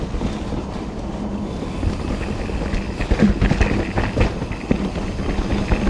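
Mountain bike rolling down a dirt singletrack: steady rumble of the tyres and frame over the ground, with a run of sharp knocks and rattles from bumps in the middle.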